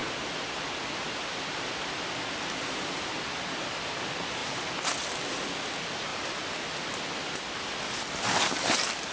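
Steady, even hiss-like outdoor noise, with a single short click about halfway through and a brief burst of rustling near the end.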